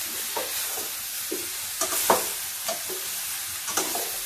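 Eggplant pieces sizzling in oil and spices in a steel kadhai while a steel spoon stirs them, scraping and clinking against the pan in irregular strokes under the steady sizzle; the loudest clink comes a little past the middle.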